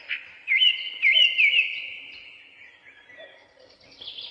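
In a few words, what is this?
bird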